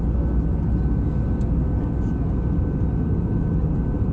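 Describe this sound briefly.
Airbus A319 passenger-cabin noise in flight: a steady deep drone of the engines and airflow, with a thin steady high whine above it.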